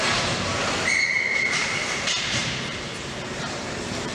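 A single steady whistle blast lasting just over a second, typical of a hockey referee's whistle stopping play. It sounds over the ongoing rink noise and crowd chatter.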